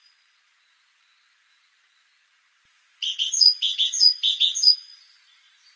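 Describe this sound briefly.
Great tit singing two phrases, each a quick run of five or six repeated two-note units.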